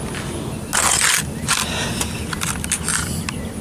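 Handling noise: a short rustle about a second in, then a few light clicks and crinkles, as a plastic blister pack of push nuts is picked up and the hand-held camera is moved.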